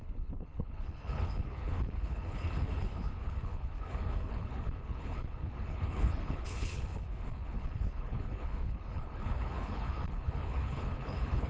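Canadian National freight train rolling past, a steady rumble of rail cars, with a short high-pitched noise about six seconds in.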